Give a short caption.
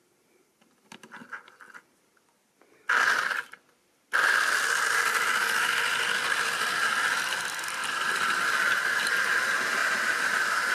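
Model railway locomotive running on the track.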